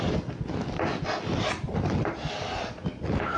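Chalk scratching across a chalkboard as a word is written, with a few sharp taps of the chalk against the board.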